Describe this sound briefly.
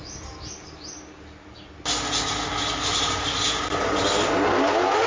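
Wood lathe running with a turned wooden vase spinning: a low, fairly quiet hum with a few faint bird chirps.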